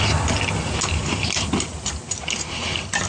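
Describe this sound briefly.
Plastic spoon stirring and scraping a thick spaghetti-and-meat sauce mixed with crumbled crackers in a stainless steel tray, giving faint scattered clicks and scrapes.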